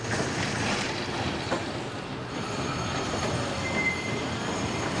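A TFS (Tramway Français Standard) tram running past on curved street track: steady wheel-on-rail rumble with one sharp clack of the wheels about two seconds in and a brief high squeal of the wheels on the curve about four seconds in.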